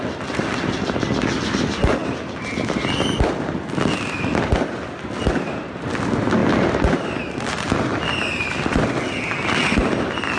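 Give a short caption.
Many fireworks going off at once: dense, irregular bangs and crackling from aerial shells and firecrackers.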